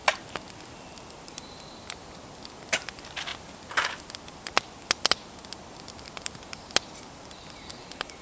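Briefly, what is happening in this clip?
Irregular light crackling and clicking, with a few short rustles in between.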